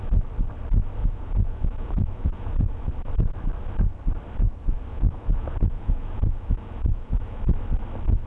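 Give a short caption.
A man's heartbeat recorded close up and loud: a steady run of low, dull thuds repeating at an even pace.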